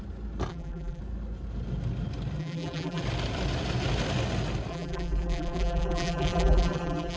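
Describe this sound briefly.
Tunnel car wash machinery working over a car.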